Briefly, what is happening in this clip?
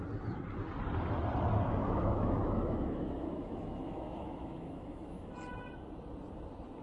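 A car passing close by.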